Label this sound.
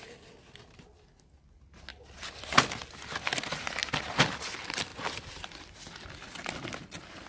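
paper bag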